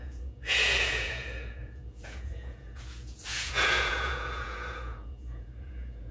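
A man breathing hard, winded after a set of shoulder exercises, with two long, loud exhales, about half a second in and again about three and a half seconds in.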